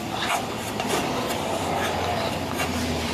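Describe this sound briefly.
Wood filler being spread and scraped over a wooden panel with a small spatula: irregular soft scrapes broken by light ticks of the tool.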